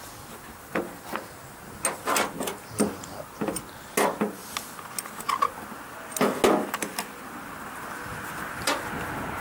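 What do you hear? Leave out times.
Scattered metallic clicks and clanks of hand tools and small mower parts being handled during repair.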